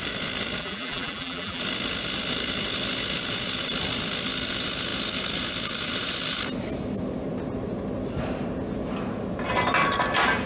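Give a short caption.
Handheld laser welder welding a joint in 2 mm steel square tube.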